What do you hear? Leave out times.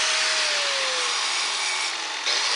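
Angle grinder running with a steady high whine.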